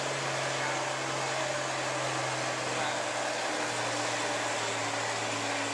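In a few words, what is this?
tractor engine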